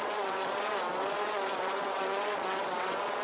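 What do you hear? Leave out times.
Parrot Disco fixed-wing drone's electric motor and rear propeller, heard from on board: a steady, high whine whose pitch wavers slightly up and down, over a constant hiss.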